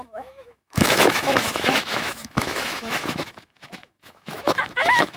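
A loud burst of rustling and knocking right on a handheld phone's microphone for about two seconds, starting a second in, as the phone is handled and swung about. Children's voices are heard briefly at the start and again near the end.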